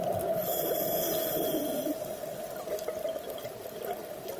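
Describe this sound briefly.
Scuba diver breathing through a regulator underwater.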